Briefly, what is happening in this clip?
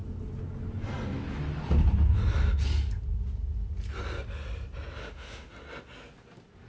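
Breathy gasps and heavy breaths from a horror film's soundtrack over a low rumbling drone.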